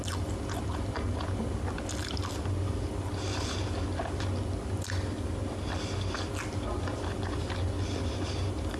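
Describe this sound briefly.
Close-miked biting and crunchy chewing of crispy fried chicken food: a breaded chicken burger and sauce-dipped fried nuggets. Irregular crisp crackles and louder bites come through.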